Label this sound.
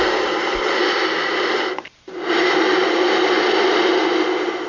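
sound effect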